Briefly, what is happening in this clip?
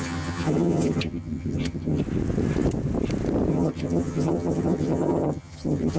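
Strong wind buffeting the microphone: a loud, gusting low rumble that rises and falls.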